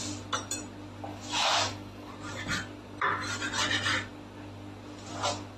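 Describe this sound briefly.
Kitchen knife cutting cabbage leaves on a wooden cutting board: a handful of short scraping strokes, with the leaves rustling.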